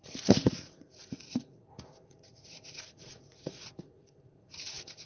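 Phone handling noise as it is moved and set in place: irregular rubbing and scraping against the microphone with a few knocks, loudest about half a second in and again near the end.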